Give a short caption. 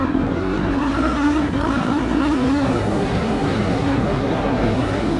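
On-board sound of an off-road motorcycle engine revving hard, its pitch repeatedly rising and falling as the throttle opens and closes, over a steady rush of wind on the camera.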